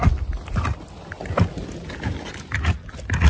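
Wolf gnawing on a meaty leg bone: irregular crunches and clicks of teeth on bone, several a second, with dull low knocks.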